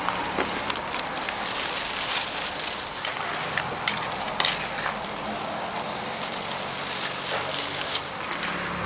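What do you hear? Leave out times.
Food-stall prep clatter: irregular knocks, clicks and scraping of utensils and cookware over a steady background hiss.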